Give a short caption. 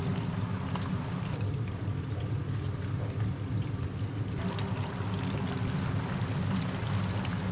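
Battered chicken deep-frying in a commercial fryer: hot oil bubbling and sizzling steadily, with small crackling pops, over a steady low hum.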